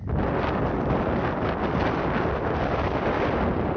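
Wind buffeting the microphone: a loud, steady rush with a deep rumble underneath.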